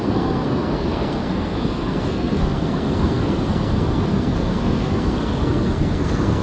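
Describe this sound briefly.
Ocean surf washing steadily over a rocky reef shore, with wind rumbling on the microphone.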